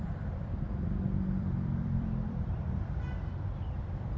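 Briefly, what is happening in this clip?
Jet climbing away in the distance after takeoff.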